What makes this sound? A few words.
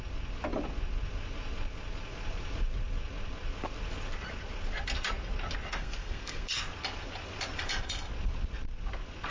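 trailer hitch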